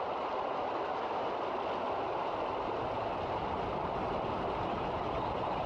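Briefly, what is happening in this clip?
River water rushing steadily over shallow rapids, a continuous even rush with no breaks.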